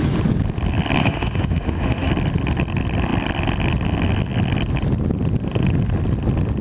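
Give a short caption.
Outboard-powered fishing boat running under way across open water, its motor drone buried under heavy wind buffeting on the microphone.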